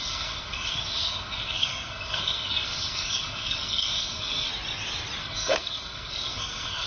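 A golf club striking a ball on a tee shot: one sharp crack about five and a half seconds in. Wind rumbles on the microphone throughout, with birds chirping.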